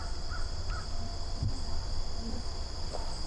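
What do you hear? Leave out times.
Insects chorusing outdoors in a steady high-pitched buzz.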